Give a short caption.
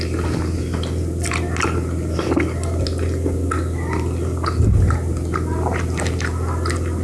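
Close-miked chewing and wet mouth sounds of a person eating fish in okra soup with her fingers, with scattered small clicks and crunches, over a steady low hum.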